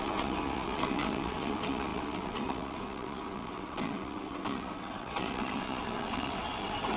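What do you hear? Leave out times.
Class 60 diesel locomotive moving through a rail yard.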